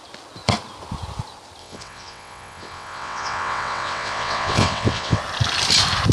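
A soccer ball kicked on grass, a single sharp thump about four and a half seconds in, amid soft running footsteps. Another sharp knock follows about a second later, and a lighter one comes just under half a second in.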